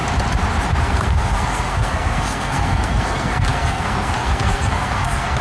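Stylus writing on a tablet: irregular soft taps and knocks with faint clicks as the pen strokes out words.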